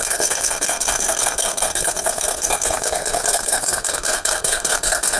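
Wire whisk beating oil and vinegar in a stainless steel bowl, the wires clicking and scraping against the metal in a fast, steady rhythm as a vinaigrette is whisked into an emulsion.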